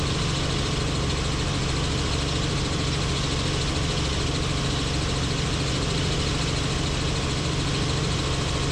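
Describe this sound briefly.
Helicopter running steadily: a loud, even drone with a strong low hum that does not change.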